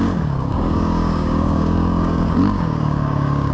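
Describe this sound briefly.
Dirt bike engine under way, revving up and down again and again as the rider shifts and throttles, close to the microphone.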